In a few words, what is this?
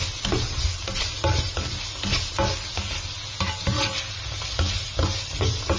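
frying pan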